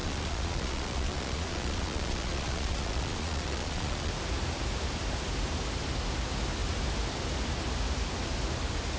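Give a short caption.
Water rushing steadily over a river weir waterfall and through the rocky riverbed below, a loud, even, unchanging rush with a deep low rumble.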